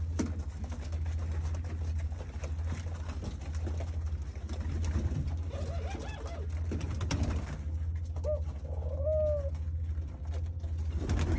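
A loft of ringneck doves cooing, with short rolling coos around the middle and a run of them near the end. Brief flutters and scratches of wings and feet come in between, over a low steady hum.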